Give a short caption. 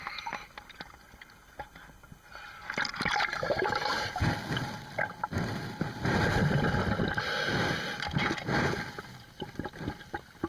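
Underwater sound picked up through a camera housing.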